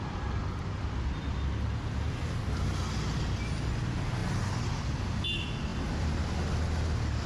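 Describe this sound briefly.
Street traffic.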